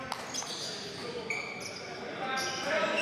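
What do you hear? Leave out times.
Live basketball game in a large gym: sneakers squeaking on the court floor and a basketball bouncing, with players' voices calling out in the echoing hall.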